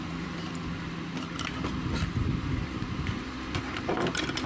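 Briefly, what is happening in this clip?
Handling noise from an opened PAT tester: scattered sharp clicks and light taps of plastic casing, circuit board and wiring being moved about.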